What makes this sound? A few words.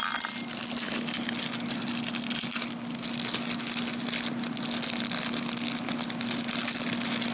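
toy parts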